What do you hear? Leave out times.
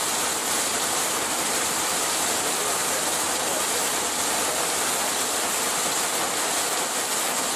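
Heavy rain pelting a van's roof and windscreen, heard from inside the cabin as a loud, steady rushing noise.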